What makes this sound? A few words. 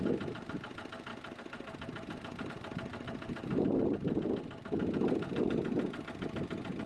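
tractor engine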